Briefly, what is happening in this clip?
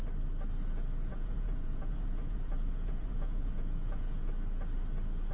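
Steady low engine rumble of a vehicle idling while stopped, heard from inside its cab.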